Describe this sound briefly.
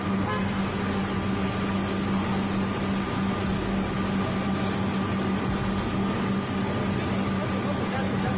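Steady noise of idling and passing vehicles, with a constant low hum underneath and faint voices now and then.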